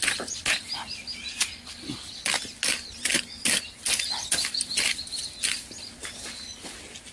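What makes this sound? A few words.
hoe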